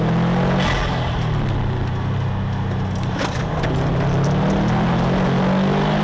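A 2015 Subaru WRX STI's turbocharged flat-four engine running hard at track speed, heard from inside the cabin through an overloaded dash-camera microphone that crackles. The engine note sags a little, then rises about halfway through as the car accelerates and holds there.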